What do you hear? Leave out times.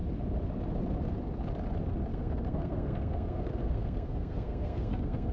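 Wind rushing over the camera microphone while riding a snowboard down a groomed run, mixed with the board sliding over packed snow.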